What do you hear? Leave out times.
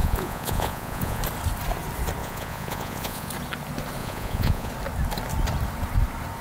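A horse's hooves stepping slowly on dry, stony dirt: soft irregular thuds with scattered small clicks as it circles with its nose to the ground before lying down to roll.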